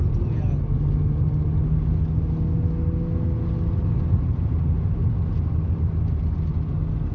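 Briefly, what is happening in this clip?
Volkswagen car heard from inside the cabin while driving at a steady speed: a steady low engine and road drone.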